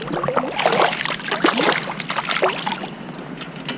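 A small hooked white bass splashing and thrashing at the surface beside a kayak as it is brought in, in a burst of splashes lasting a couple of seconds before it settles.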